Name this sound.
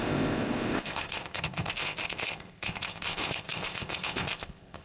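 typewriter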